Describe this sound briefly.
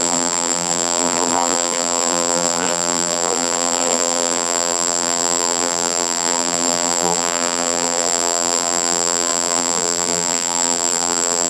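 Steady, high-pitched drone of a chorus of insects. A fainter, wavering hum sits lower down.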